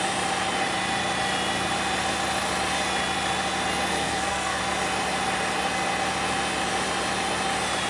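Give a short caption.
Engine of a yellow earthmoving machine moving a manufactured home section, running steadily at one constant pitch with no revving.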